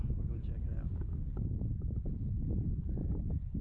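Wind buffeting the camera microphone, a loud, steady low rumble, with faint voices in the first second or so.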